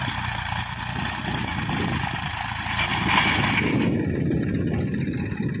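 Massey Ferguson 241 DI tractor's three-cylinder diesel engine running under load as it drags an implement through dry, loose soil. A hiss rides over the engine and drops away about three and a half seconds in as the tractor moves off.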